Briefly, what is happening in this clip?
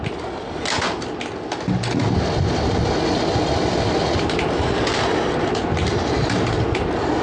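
Remote-control toy car's small electric motor whirring steadily as it drives over a tile floor.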